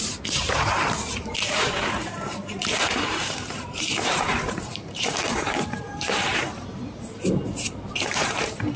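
A hand squeezing and kneading naphthalene powder mixed with kerosene in a plastic bowl: a crunching rustle in short repeated bursts, about one a second.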